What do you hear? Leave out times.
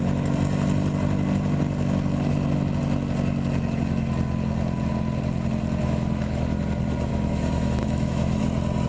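Tractor engine running steadily under load while driving a front-mounted snowblower.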